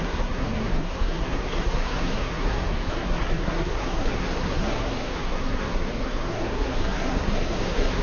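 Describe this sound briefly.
Ocean surf breaking and washing steadily in a rough inlet, with wind buffeting the microphone as a constant low rumble.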